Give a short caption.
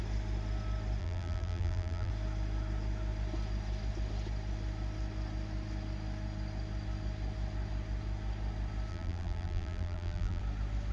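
Cog railway locomotive's engine running steadily at idle, a deep, evenly pulsing drone.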